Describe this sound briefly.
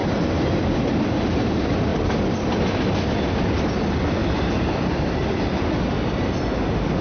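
Autorack freight cars of a passing train rolling by at steady speed: continuous rumble and rattle of steel wheels on the rails, clickety-clack at the rail joints, with a few brief high-pitched squeaks.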